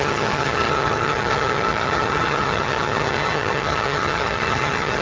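Steady machinery hum with a few whining tones held level throughout, like a gear-driven machine running.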